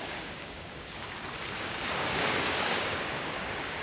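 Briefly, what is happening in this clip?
Small sea waves washing up and over a sandy beach.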